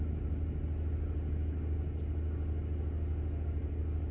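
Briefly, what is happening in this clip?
Steady, low engine rumble with a deep hum that does not change.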